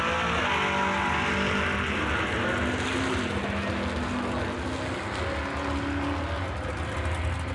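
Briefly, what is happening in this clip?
Drag racing cars' engines rumbling at the strip.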